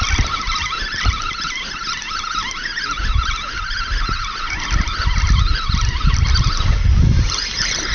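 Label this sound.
geese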